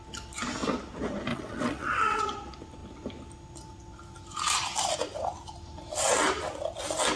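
Crunchy snack chips being bitten and chewed close to the microphone, with a run of sharp crunches in the second half.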